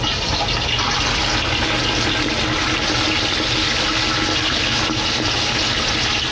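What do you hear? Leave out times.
Whole snapper deep-frying in hot oil: a steady, loud sizzle and bubbling.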